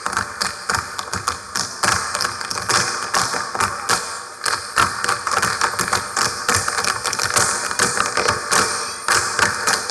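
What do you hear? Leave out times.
Tap shoes of a large group of dancers striking a stage floor, a fast, dense stream of sharp metal taps that begins abruptly.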